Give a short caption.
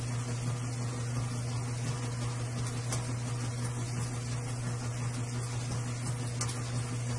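Washing machine running with a steady low hum.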